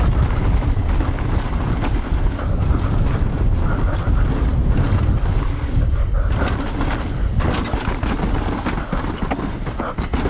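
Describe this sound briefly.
Downhill mountain bike riding a dry dirt course: wind buffets the rider-mounted microphone over the tyres on loose dirt, with frequent knocks and rattles from the bike over bumps.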